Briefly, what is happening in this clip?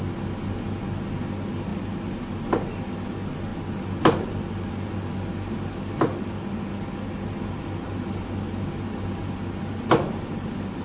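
Water boiling in a wide pan under a steady mechanical hum. About eight separate knife taps on a plastic cutting board come at irregular intervals as tomatoes are cut.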